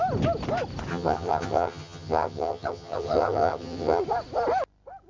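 Dog barking rapidly and repeatedly, short pitched barks several a second. The level drops suddenly near the end, and the barking goes on fainter.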